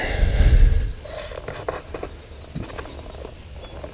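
A low rumble of handling noise on a handheld microphone for about the first second, then faint rustles and a few light clicks as the camera is moved.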